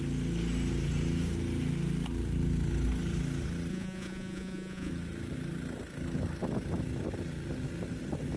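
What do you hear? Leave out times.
Sime Big River turbine-driven rain gun throwing a full water jet from its 24 mm nozzle at about 40 PSI: a steady rushing hiss of spray over a steady low mechanical drone.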